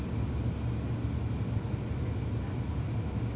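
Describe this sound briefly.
Cabin sound aboard a NABI 40-SFW transit bus, its Cummins ISL9 inline-six diesel running with a steady low drone.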